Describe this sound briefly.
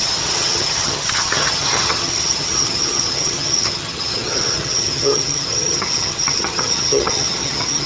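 Insects trilling steadily, a rapid pulsing high note that carries on unbroken.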